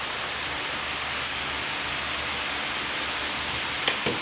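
Steady rushing of electric fans running, with a few short clicks and knocks near the end from a tape measure and plywood sheet being handled.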